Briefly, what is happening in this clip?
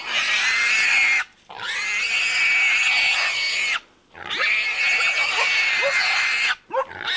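Wild pig squealing while held by pig dogs.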